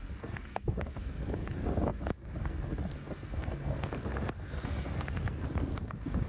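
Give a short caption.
Strong wind gusting across the microphone in a rainstorm, a rising and falling low rumble over a steady wash of rain.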